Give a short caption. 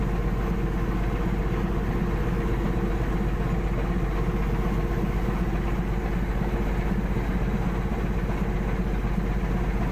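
Fishing vessel's engine and deck machinery running: a steady low drone with a constant hum, with no change throughout.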